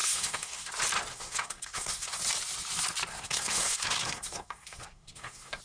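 A sheet of paper rustling and crinkling as it is handled close to the microphone: a run of irregular scratchy rustles that dies down about four and a half seconds in.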